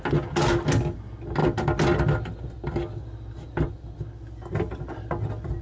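Sharp plastic clicks and knocks as a dishwasher's mesh filter and its plastic housing are pressed and fitted into the sump by hand. The loudest come in the first two and a half seconds, with lighter taps after.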